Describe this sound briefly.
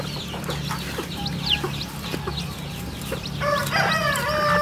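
Newly hatched chicks peeping in quick, high chirps, with a broody hen clucking in the nest.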